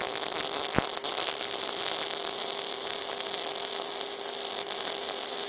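Two Smart Mig 232 MIG welders arc-welding at once, one on 1 mm gasless flux-cored wire and the other on gas-shielded ER70S-6 wire. The arcs strike suddenly and give a steady crackling sizzle. A faint steady hum runs underneath.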